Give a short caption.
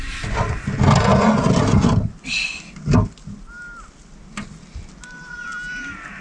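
Rough stones being lifted and dropped onto a dry-stone pile: a string of heavy stone-on-stone knocks.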